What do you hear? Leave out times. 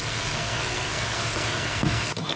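Diced onions, celery and bell peppers sizzling as they sauté in butter in a skillet.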